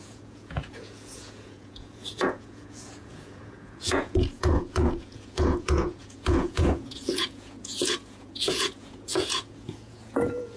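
Wooden pestle smashing a cucumber on a wooden cutting board: a couple of single knocks, then a run of heavy thuds about three a second, followed by lighter knocks and crunches as the cucumber breaks apart.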